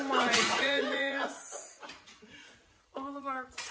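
A woman's voice talking during the first second and a half and again near the end, with quieter sounds in between.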